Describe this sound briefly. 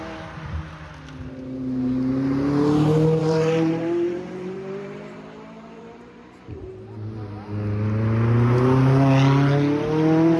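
McLaren supercars' twin-turbo V8 engines accelerating hard up a hill climb, several runs one after another. Each run's pitch climbs in steps, dropping briefly at each upshift, and swells loud as the car nears and passes.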